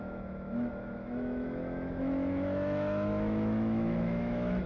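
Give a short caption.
Air-cooled flat-six of a Spec911 Porsche 911 race car heard from inside the cabin, running at racing load: it pulls up through the gears with its pitch rising and dropping back at each upshift.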